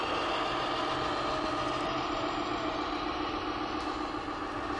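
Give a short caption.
Engine sound of a radio-controlled model Peterbilt semi truck.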